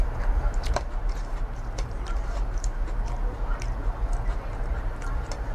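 Close-up eating sounds: irregular chewing and lip-smacking clicks over a steady low rumble.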